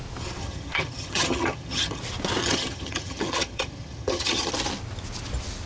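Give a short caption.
Handling noise from a cardboard box of cast resin orgonite pieces: the pieces click and knock together and the cardboard rustles as a hand rummages among them.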